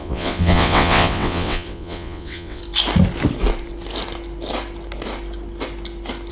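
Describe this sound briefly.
A person biting into and chewing a Lorenz Crunchips cheese and onion potato chip.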